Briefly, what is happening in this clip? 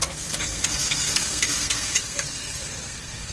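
Masala gravy sizzling on a large flat iron griddle.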